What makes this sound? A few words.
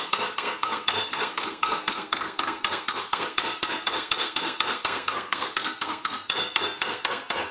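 hammer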